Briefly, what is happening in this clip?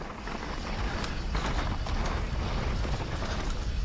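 Wind buffeting the microphone of a downhill mountain bike's mounted camera at speed, with the tyres crunching over dry dirt and loose rocks and the bike rattling and clattering over the rough ground.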